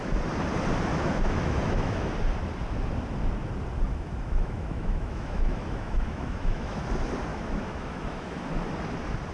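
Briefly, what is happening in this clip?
Waves washing onto the beach of a sand spit, with wind buffeting the microphone.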